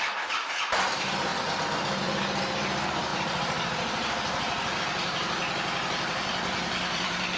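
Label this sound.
motorcycle engine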